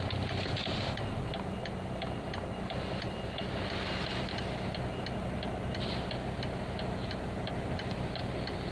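A car's turn-signal indicator clicking steadily, about three ticks a second, over the low hum of the four-wheel drive's engine idling while the car waits at traffic lights.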